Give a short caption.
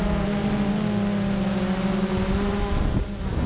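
Quadcopter drone's electric motors and propellers, heard from the drone's onboard camera: a loud, steady whine that rises and falls in pitch as the throttle changes, with wind rush underneath.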